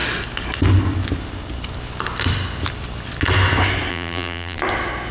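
Chef's knife knocking on a wooden cutting board while mincing garlic: about half a dozen separate sharp knocks, two of them heavier with a dull thud, about one second and three and a half seconds in.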